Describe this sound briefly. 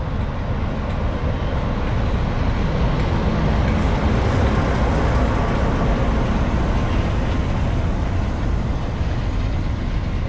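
Class 47 diesel locomotive running under its Sulzer twelve-cylinder engine as it approaches and passes, drawing a train of Pullman coaches.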